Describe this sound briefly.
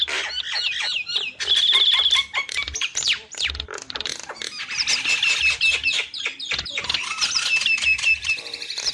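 Javan mynas (jalak kebo) calling without pause: a dense run of harsh squawks, chattering and clicking notes, from a bird-lure recording.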